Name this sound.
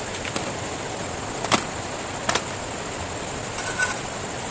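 fire pit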